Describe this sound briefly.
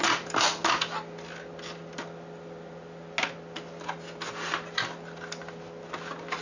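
Hard plastic of a PlayStation 4's internal frame clicking and knocking as it is pried and worked loose by hand.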